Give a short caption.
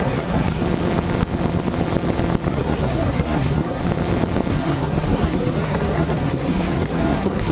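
Drone's motors and propellers running steadily at a hover, close to the microphone: a loud, even whine at an unchanging pitch over a rush of air.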